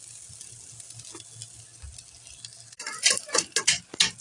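Sliced onions and green chillies sizzling faintly in a little oil in a non-stick pot while being lightly sautéed. About three seconds in, a spoon starts scraping and knocking against the pot in a quick run of sharp strokes as they are stirred.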